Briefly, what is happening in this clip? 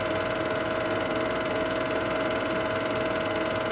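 Steady machine whir with a constant high hum, unchanging throughout.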